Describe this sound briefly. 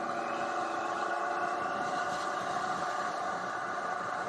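2018 Triumph Tiger 800 XRt's inline three-cylinder engine running steadily under way.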